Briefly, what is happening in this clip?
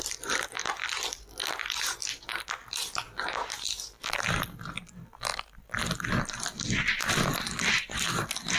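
Close-miked goose-feather ear-pick stick rubbing and scratching in the hole of a styrofoam mock ear, a dense crunchy crackling.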